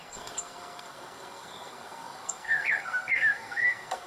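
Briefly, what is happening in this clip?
Chorister Robin-chat calling.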